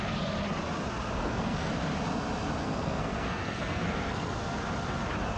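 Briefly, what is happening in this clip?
FPV quadcopter's electric motors and propellers whining, the pitch wavering up and down a little, over a steady rushing noise of air past the drone.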